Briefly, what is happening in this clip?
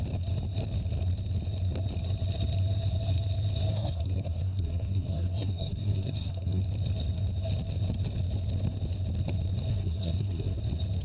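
Wind buffeting the microphone of a moving camera and mountain-bike tyres rolling on a gravel road: a steady low rumble that starts suddenly.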